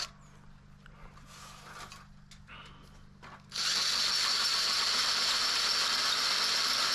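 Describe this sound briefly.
Power drill running under load as a new drill bit bores a hole.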